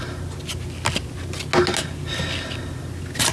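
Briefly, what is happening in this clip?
Trading cards being flipped through by hand: faint sliding and a few short card clicks spread out.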